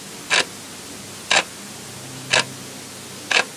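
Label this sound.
clock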